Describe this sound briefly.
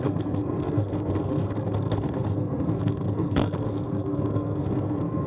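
Riding noise from a bicycle-mounted camera moving through queued traffic: tyre and wind noise over a steady drone of idling car and van engines alongside.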